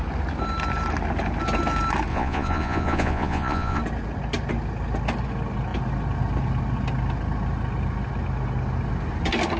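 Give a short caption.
2012 Caterpillar mini excavator's diesel engine running steadily while the machine is worked.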